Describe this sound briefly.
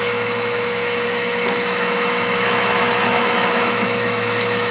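Manual lathe running with its chuck spinning during single-point threading.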